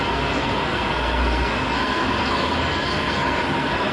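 Outdoor ambience: wind rumbling on the microphone in slow gusts under a steady hiss and a thin steady tone, with small bird chirps scattered throughout.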